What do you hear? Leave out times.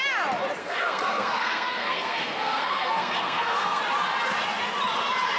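Basketball being dribbled on a hardwood gym floor.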